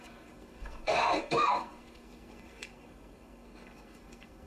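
A person coughs twice in quick succession about a second in. The rest is low room noise with a faint steady hum.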